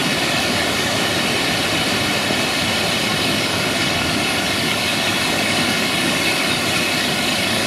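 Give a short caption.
Waterfall: falling water rushing steadily.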